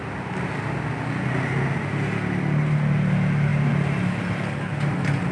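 Road traffic with a motor vehicle's engine running close by: a steady low hum over street noise, growing louder a couple of seconds in and easing slightly near the end.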